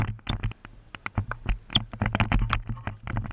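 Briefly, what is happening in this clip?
Body-worn action camera knocking and rubbing in its mount.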